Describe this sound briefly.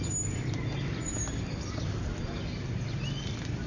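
Scissors snipping and plastic wrap rustling as a wrapped parcel is cut open, over a steady low background rumble.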